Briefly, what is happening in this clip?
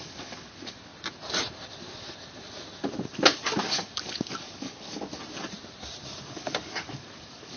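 Scattered light clicks and knocks.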